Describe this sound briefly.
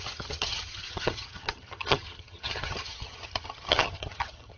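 Plastic shrink-wrap crinkling and a cardboard trading-card box rustling as the sealed box is unwrapped and opened.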